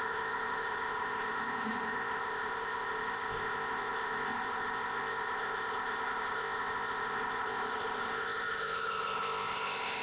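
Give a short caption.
Steady audio test tone, rich in overtones, from the diode detector of a 455 kHz ceramic-filter IF amplifier: the test oscillator's multivibrator modulation coming through the amplifier, the sign that it passes the signal.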